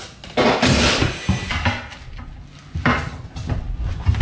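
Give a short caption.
Hand tire tools prying a used racing tire off its wheel, metal bar against rim and rubber: a run of irregular thumps, clanks and scrapes, some with a heavy thud.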